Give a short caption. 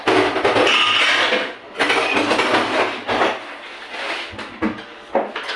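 Dishes and kitchen utensils clattering and clinking at a kitchen sink in two loud stretches.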